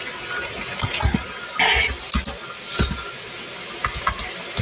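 Computer keyboard being typed on: scattered single keystrokes at an uneven pace, with short pauses between them.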